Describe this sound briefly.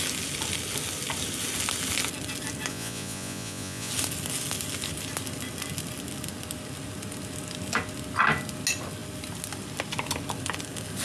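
Egg sizzling in a hot square cast-iron tamagoyaki pan.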